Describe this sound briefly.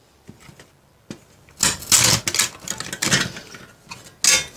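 Irregular clicks, knocks and short rattles of an LCD monitor's circuit boards and sheet-metal chassis being handled and taken apart by hand, with quiet gaps between.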